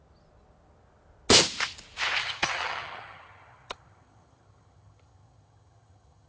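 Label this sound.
rifle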